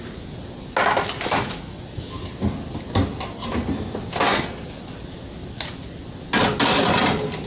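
Metal baking tray knocking and scraping as it goes onto an oven's wire rack, with the oven door being handled: a handful of separate sharp knocks and clatters, the longest rattling burst about six and a half seconds in.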